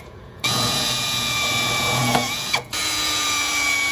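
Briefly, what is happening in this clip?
Hukan HK533 21 V cordless drill driving screws in three runs, its motor whine sagging slightly in pitch under load.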